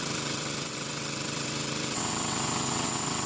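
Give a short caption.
Small air-cooled petrol engine driving a portable water pump, running steadily under load, with water gushing from the outlet hose.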